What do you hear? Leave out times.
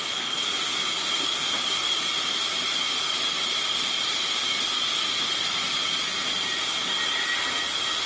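Sawmill band saw running, a loud, steady high-pitched whine with no letup.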